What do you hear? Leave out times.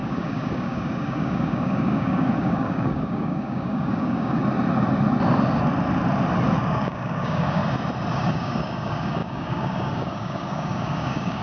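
Canadair Challenger business jet's turbofan engines running at ground idle, a steady loud rumble with a high whine that creeps slightly upward.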